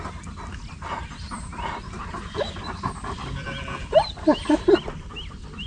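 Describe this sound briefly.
A working sheepdog panting close by.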